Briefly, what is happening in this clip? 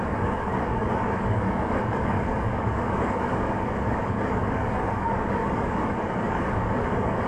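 Onboard running noise of a Sapporo Municipal Subway 9000 series rubber-tyred train with Hitachi IGBT inverter drive, running steadily through the tunnel at an even speed. It is a loud, unchanging rumble with a faint steady whine on top.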